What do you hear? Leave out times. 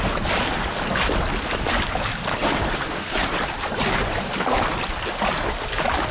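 Two-person marathon racing canoe being paddled: paddle strokes splashing in the water at an uneven rhythm over rushing water, with wind rumbling on the microphone.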